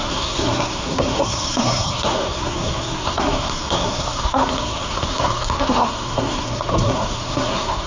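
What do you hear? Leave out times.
Diced potatoes, carrots and bell pepper sautéing in oil in a metal wok: a light sizzle under the repeated scrapes and knocks of a wooden spatula stirring them against the pan.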